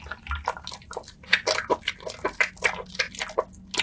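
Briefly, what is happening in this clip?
Wet bar of Nefis lavender soap being rubbed and squeezed by hand in water.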